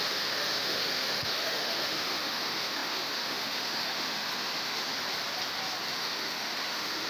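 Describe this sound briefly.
Heavy downpour.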